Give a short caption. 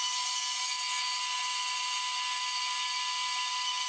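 Small horizontal metal-cutting bandsaw running steadily with a high whine as its blade cuts through a metal block.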